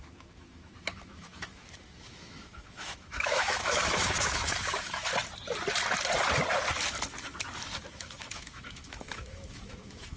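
Black Labrador panting while standing in a shallow stream, then splashing loudly through the water as it wades for a few seconds, starting about three and a half seconds in.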